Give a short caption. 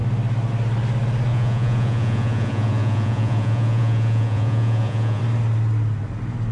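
Truck engine running steadily as the truck drives, heard from inside the cab.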